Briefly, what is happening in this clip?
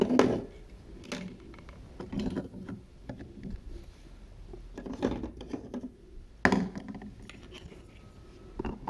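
Plastic toy-kitchen pieces (toy fruit, utensils and a small pot with a lid) being handled, set down and knocked against the hollow plastic toy kitchen. The clacks and rattles are irregular, with quieter scraping and rustling between them.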